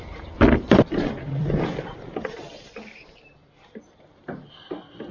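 Two sharp thumps as an electric scooter's seat is pushed shut, followed by handling noises and a short, high-pitched beep.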